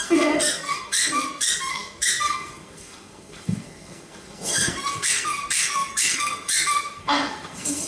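Maltipoo puppy yapping: short, high-pitched yaps about two a second, in two runs with a pause of about two seconds between them.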